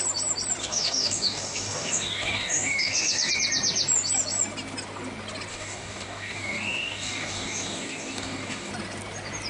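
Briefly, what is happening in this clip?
Birdsong.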